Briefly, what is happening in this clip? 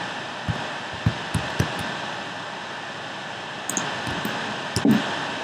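Scattered clicks of a computer mouse and keyboard, about ten of them, over a steady hiss.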